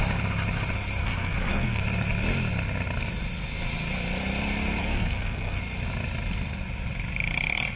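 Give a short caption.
KTM 990 Adventure's V-twin engine running under way on a dirt track, its revs rising and falling with the throttle, with wind noise on a helmet-mounted camera's microphone.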